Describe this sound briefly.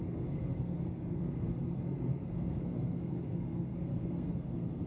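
Cabin noise of a Boeing 737-800 on descent, heard from a window seat: a loud, steady rush of its CFM56-7B engines and the airflow, with a low hum running under it.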